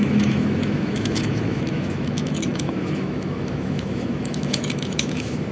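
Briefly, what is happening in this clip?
Scattered light clicks and taps of fingers handling a small die-cast metal toy car, a Maserati Levante GTS model, as it is turned over in the hand.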